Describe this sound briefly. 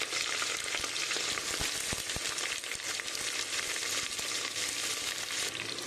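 Sliced onions sizzling in hot oil with whole spices in a pressure cooker.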